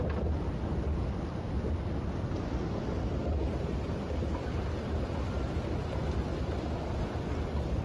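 Steady rushing hiss with a low rumble: the ambient noise of a large airport terminal hall, picked up on a handheld phone carried through it, with a few faint small clicks about half a second in.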